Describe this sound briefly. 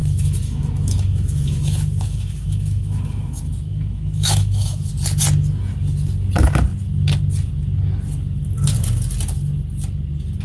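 Adhesive tape sheets being cut and handled: a string of short, sharp crackling rips and snips.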